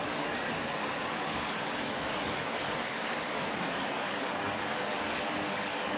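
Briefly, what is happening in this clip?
Twin turboprop engines of a small high-wing passenger plane running loud and steady close by as it taxis and turns on the runway, a dense rushing drone with an even level throughout.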